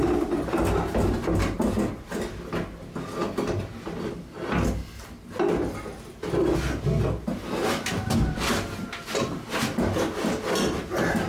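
Diesel heater's metal casing being handled and set into a wooden frame: irregular knocks, clunks and scrapes of metal against wood, dying away near the end.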